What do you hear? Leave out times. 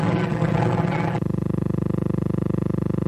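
A steady engine-like drone with a fast, even beat.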